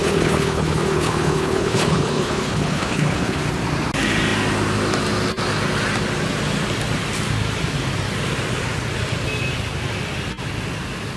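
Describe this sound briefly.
Road traffic: engines of passing vehicles running with a steady hum that swells and changes pitch as they come and go.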